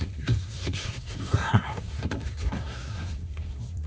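Rustling and a few light clicks and knocks from hands working a fuel line quick-connector wrapped in a rag, over a steady low rumble.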